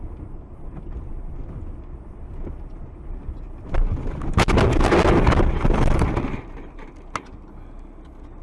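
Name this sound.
vehicle crash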